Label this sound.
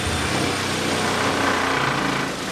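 power tool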